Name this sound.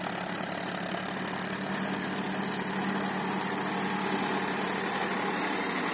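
tractor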